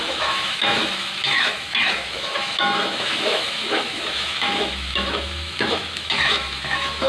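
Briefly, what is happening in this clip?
A metal spatula scrapes and knocks irregularly against a metal wok while blended spice paste and dried chilli paste fry in oil with a steady sizzle. The chilli paste is being cooked out in the oil.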